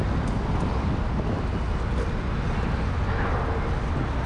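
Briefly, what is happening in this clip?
Steady wind rumble on the microphone of a camera riding along on a bicycle, mixed with road and street traffic noise.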